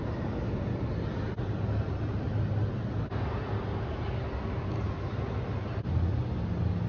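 Steady low rumble of a large indoor hall's background noise, with no clear single event, broken by brief dips at edit cuts.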